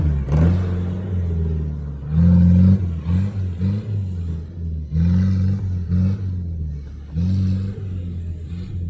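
Toyota 4x4's engine revving up and dropping back again and again, with about four strong surges, as it crawls over rough ground and pulls away.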